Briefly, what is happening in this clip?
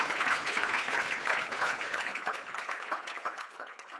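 Audience applauding loudly at the close of a talk.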